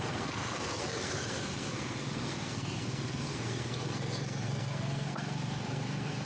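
Steady low hum of a distant engine under faint outdoor ambience, with one short click about five seconds in.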